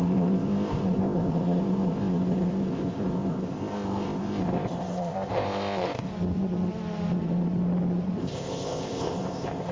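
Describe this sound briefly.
Blade 350 QX quadcopter's four brushless motors and propellers humming steadily, heard up close from a phone mounted on the drone in flight. The pitch steps up and down slightly now and then as the motors adjust, with wind buffeting the microphone at times.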